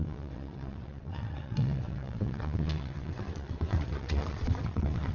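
Appaloosa horse cantering on a sand arena surface: dull, muffled hoofbeats that grow louder from about a second in as the horse comes nearer.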